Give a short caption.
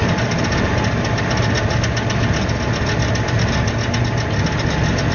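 EMD G12 (Sri Lanka Railways Class M2) locomotive's two-stroke V12 diesel engine running steadily while under way.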